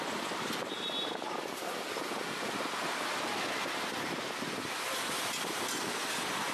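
Steady roadside traffic and street noise, with a few sharp clinks of steel ladles against serving pots midway through.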